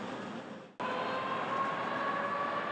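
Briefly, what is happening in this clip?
Jet airliner engines running with a steady roar.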